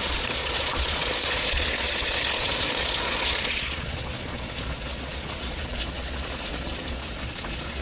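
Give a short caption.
Spice-marinated chicken thighs sizzling in oil in a stainless steel pan.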